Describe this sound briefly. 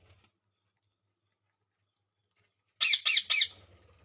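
Budgerigars in an aviary: a short flurry of wing flaps as one bird takes off.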